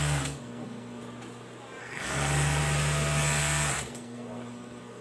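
Overlocker (serger) stitching fabric, its motor running in two bursts: a short run that stops about half a second in, then a longer run of nearly two seconds starting about two seconds in. A lower steady hum continues between the runs.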